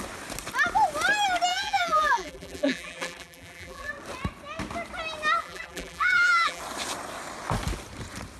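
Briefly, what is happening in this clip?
Children shrieking and calling out in high, gliding voices while sledding, in three separate bursts, with a few sharp knocks in between.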